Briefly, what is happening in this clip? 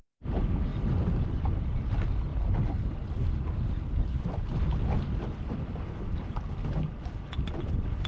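Strong wind buffeting the microphone on an open boat, a loud, steady low rumble with a few faint clicks over it.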